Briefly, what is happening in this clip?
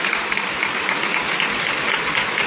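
Large audience applauding, many hands clapping at once in a dense, steady patter.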